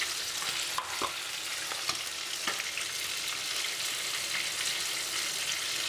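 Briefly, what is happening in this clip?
Steady sizzle of onions frying in hot oil in a pot, with a few light clicks as a spatula taps the pot.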